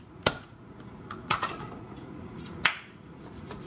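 Handheld herb chopper striking down through fresh herbs onto a paper plate on a counter: about five sharp knocks, spaced unevenly and thinning out toward the end.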